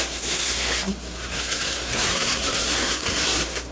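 Clear plastic bag of toy stuffing crinkling as it is handled and reached into, louder in the second half.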